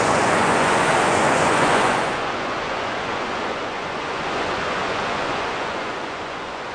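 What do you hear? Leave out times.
Rushing mountain creek, a steady loud wash of water.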